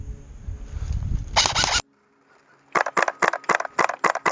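Rustling movement noise through dry brush builds over the first two seconds, then the sound drops out for about a second. After that, an airsoft rifle fires a quick string of single shots, about five a second.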